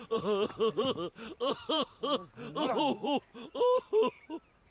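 A person laughing in a run of short, pitched "ha" bursts, about three a second, stopping about four and a half seconds in.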